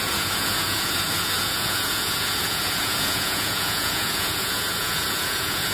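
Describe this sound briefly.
Band saw resawing a teak plank lengthwise: the steady, bright rushing noise of the running blade cutting through the wood.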